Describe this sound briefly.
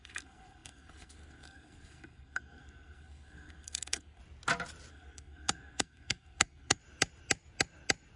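Hammer tapping a spile into a freshly drilled taphole in a maple trunk.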